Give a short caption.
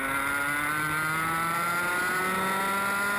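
A 125cc two-stroke TAG kart engine heard onboard at racing speed, its revs dropping into each corner and climbing again down the straights, several times over.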